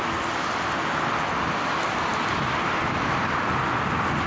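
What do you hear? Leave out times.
Jet engines of a taxiing Airbus A321-231, its IAE V2500 turbofans at low thrust, giving a steady rushing whine over a faint low hum.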